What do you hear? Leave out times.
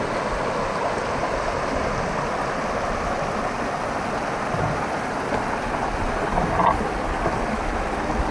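Boone Fork creek running over rocks in small cascades: a steady rush of water.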